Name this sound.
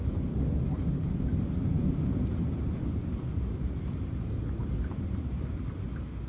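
RC car motor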